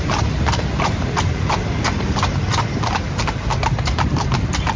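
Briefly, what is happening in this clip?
Hooves of a pair of carriage horses clip-clopping steadily on a paved road, heard from the horse-drawn calèche they are pulling, over the low rumble of the ride.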